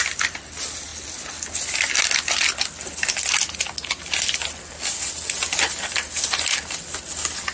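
Crinkling of a plastic snack-bar wrapper and disposable plastic glove, in irregular crackles, as a duck-meat energy bar is opened and squeezed out of its packet.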